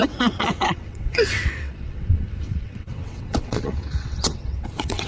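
A man speaking briefly at the start, then three sharp, separate knocks in the second half: the impacts of bat and ball in a street cricket game.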